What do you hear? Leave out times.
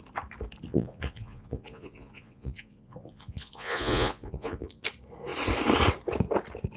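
Close-miked eating sounds of black bean noodles and spicy stir-fried baby octopus: wet chewing and lip smacking throughout.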